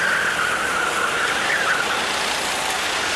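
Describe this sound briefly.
Sodi RT8 rental karts lapping the circuit, their small engines revving up and down as they pass through the corners, over a steady drone of other karts around the track. The rising and falling engine whines come over and over, several of them close together.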